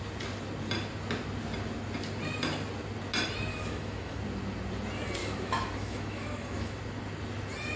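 A kitten meowing a few short times, mostly in the second half, over light clicks of chopsticks against a plate.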